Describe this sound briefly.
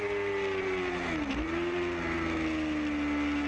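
Onboard sound of a racing sport motorcycle's engine held at high revs, its pitch rising and falling with the throttle through corners and gear changes.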